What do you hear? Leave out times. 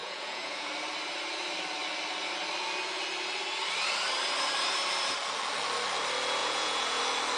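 Corded electric drill boring a hole through the plastic lid of a 5-gallon bucket, the bit grinding through the plastic.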